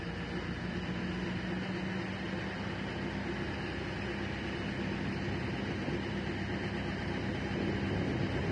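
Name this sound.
train horn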